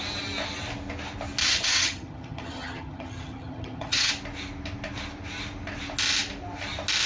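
Small electric RC excavator working its bucket in sand: five short, loud gritty scrapes as the bucket digs, over a steady low hum from its motors.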